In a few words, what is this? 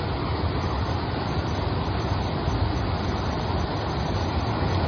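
ambient noise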